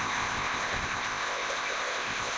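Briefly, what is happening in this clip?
A motor vehicle engine running steadily, an even unbroken noise with no pauses.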